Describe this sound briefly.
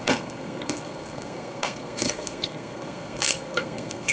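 Paper-crafting handling: a few scattered sharp clicks and taps.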